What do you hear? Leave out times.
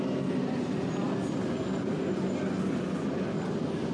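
Inside a 2009 Orion VII NG Hybrid transit bus under way: its diesel-electric hybrid drivetrain runs with a steady drone, along with road and cabin noise.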